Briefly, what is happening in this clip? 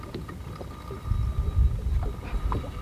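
Water lapping against a boat hull with scattered light clicks.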